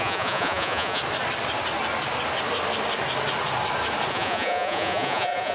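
S gauge model trains running around a layout: a steady rumbling clatter of wheels on track with rhythmic clicking. About four and a half seconds in, a steady pitched toy-train whistle tone sounds over it, against hall crowd chatter.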